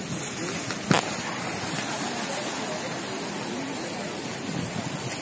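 Steady rush of sea waves and wind against the seawall, with faint distant voices and one sharp knock about a second in.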